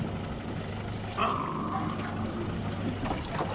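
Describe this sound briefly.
Fishing boat's engine running steadily with a low hum, with scattered light knocks and clicks.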